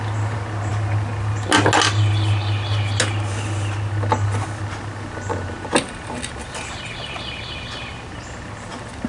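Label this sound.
handling clicks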